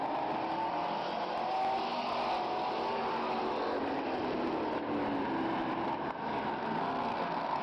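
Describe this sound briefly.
Several demolition race trucks racing around an oval track, their engines revving up and down continuously as they lap.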